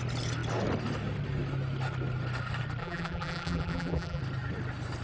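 A motor vehicle engine running at a steady speed as a constant low hum, with a loud rushing noise over it.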